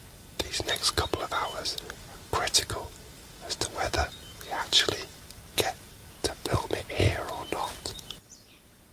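Hushed, whispered speech: short breathy phrases with pauses between them, with a brief cut to silence just after the start.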